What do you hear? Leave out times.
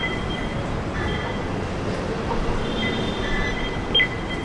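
LRT train running through an elevated station: a steady rumble, with high squealing tones coming and going.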